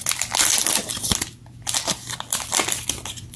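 Foil wrapper of a Panini Mosaic football card pack crinkling and tearing in irregular bunches as gloved hands rip it open.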